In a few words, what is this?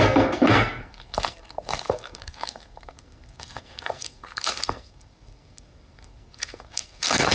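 plastic bag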